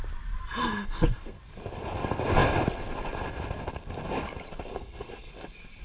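Wind on the microphone and lapping water around an angler casting an ultralight spinning rod and reel, with a louder rush of noise about two and a half seconds in and faint ticking from the reel near the end as the retrieve begins.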